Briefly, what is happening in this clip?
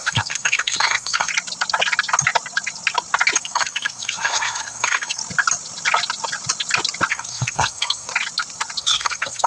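Dumplings deep-frying in a wok of hot oil.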